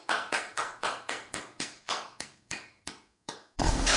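A run of sharp ticks, about four a second at first, spacing out and fading as they go, like something winding down. A louder sound comes in just before the end.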